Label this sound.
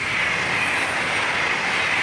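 train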